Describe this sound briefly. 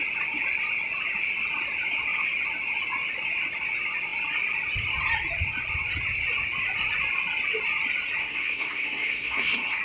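Loud, steady, high-pitched drone of an insect chorus in tropical forest, unbroken throughout.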